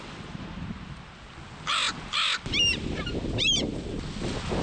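Crows giving two harsh caws about two seconds in, then gulls calling with a run of short, falling cries. A low rumble of wind on the microphone comes in beneath the gulls at the same time.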